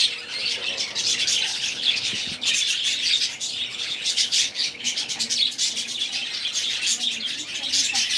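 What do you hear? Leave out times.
A flock of budgerigars chattering, many birds warbling and chirping at once in a dense, continuous stream.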